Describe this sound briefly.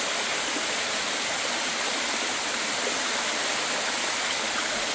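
Waimoku Falls' water plunging onto the rocks and running down the shallow stream below it: a steady, even rush.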